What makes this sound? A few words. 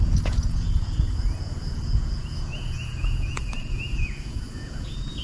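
birds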